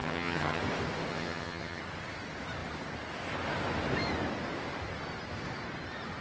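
Ocean surf washing onto a sandy beach: a steady rushing hiss that swells about half a second in and again past the middle.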